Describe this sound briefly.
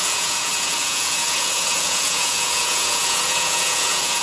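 Sawmill saw cutting through a teak log: a steady, noisy sawing sound with a high whine.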